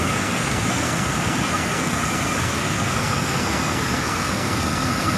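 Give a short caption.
Waterfall water rushing steadily over rocks.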